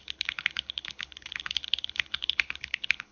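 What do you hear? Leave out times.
Fast, continuous typing on an Axiom Studios Typ60 mechanical keyboard: Jwick black nylon switches on a carbon fiber plate in an O-ring mount, with Cherry clip-in stabilizers and GMK keycaps.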